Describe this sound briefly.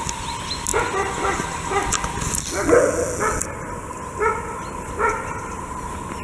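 Dog barking.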